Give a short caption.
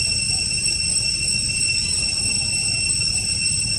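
A steady, high-pitched whine holding several tones at once, with a low rumble beneath it.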